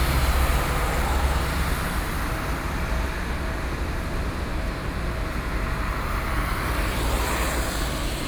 Jiangxia Rd., Su’ao Township - Traffic noise
Rainy Day, The sound from the vehicle, Cement plant across the road noise, Zoom H4n+ Soundman OKM II